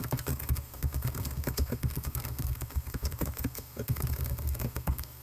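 Typing on a computer keyboard: a dense run of key clicks entering a line of code, stopping shortly before the end. A low steady hum sits underneath.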